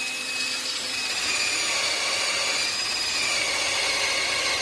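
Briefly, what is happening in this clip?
Cordless drill running at speed, spinning a polyurethane longboard wheel while a round file is held against it to cut grooves, with a steady rasping under the motor's whine.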